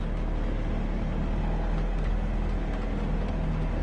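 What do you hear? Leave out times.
Off-road vehicle's engine running as it drives a rough track, with scattered rattles and clicks.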